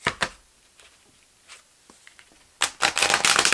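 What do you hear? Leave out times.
An oracle card deck being shuffled by hand. Scattered flicks and taps of cards come first.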